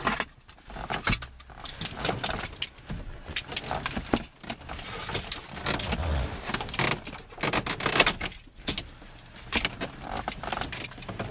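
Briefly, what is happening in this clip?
Irregular clicking, rattling and scraping of hands and a makeshift tool working under a car's dashboard to free its plastic trim, without the proper removal tool.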